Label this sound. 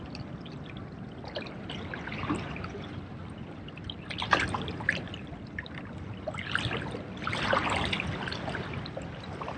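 waves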